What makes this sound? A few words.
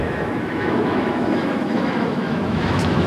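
rumble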